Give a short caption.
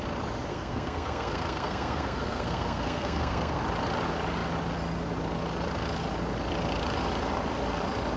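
Helicopter hovering and circling low overhead, its rotor and engine making a steady drone.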